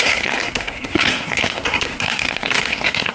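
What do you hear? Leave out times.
Plastic soft-bait package crinkling and crackling as hands pull it open.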